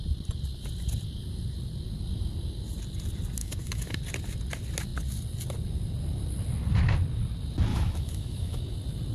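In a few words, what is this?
motor rumble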